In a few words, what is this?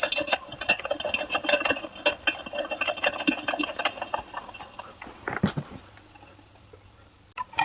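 engine parts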